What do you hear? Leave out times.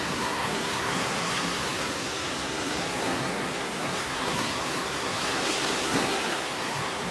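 Small waves breaking and washing up on a sandy beach.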